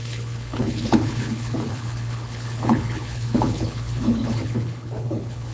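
Silicone spatula stirring beef and peppers in a nonstick wok, about seven short scraping strokes against the pan over a steady low hum, as the cornflour-thickened sauce cooks down onto the meat.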